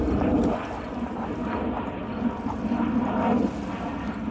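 Jet engine noise from an Airbus A320-family airliner climbing out after takeoff: a steady rumbling roar that dips about a second in and swells again.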